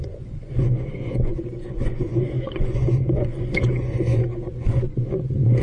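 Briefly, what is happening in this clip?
Scuba diver's breathing underwater, muffled through the camera housing.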